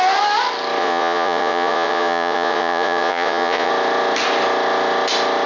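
Hand-held rotary tool spinning a cone-shaped buffing wheel against a mold, its whine sagging and wavering under load, then backing off about half a second in. A steady hum of several tones carries on, with a few light clicks and taps as parts are handled on the bench.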